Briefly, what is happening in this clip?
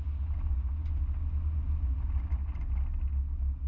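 Mazda MX-5 driving at a steady pace: constant low engine and road rumble, with a few faint knocks.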